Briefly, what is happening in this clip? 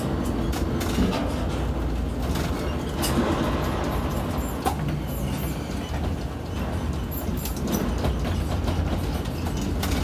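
Ship-to-shore container crane heard from the operator's cab: a steady heavy rumble of the hoist and trolley machinery with repeated clicks and knocks, like rail wheels, as the spreader comes up out of the ship's cell and the trolley travels along the boom to above the quay.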